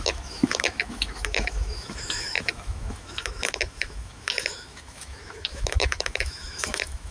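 Footsteps of several people walking on gritty paving, a run of irregular crunching clicks that come in clusters.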